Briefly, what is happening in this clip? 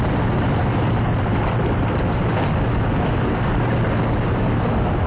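Steady wind rushing over the microphone on the open deck of a ship under way, over a constant low rumble of the vessel's engines and churning wake.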